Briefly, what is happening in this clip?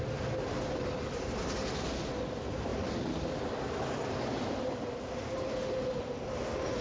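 Freight train of autorack cars rolling past at speed: a steady rumble and rush of steel wheels on rail, with a thin steady ringing tone running through it and a few faint clacks.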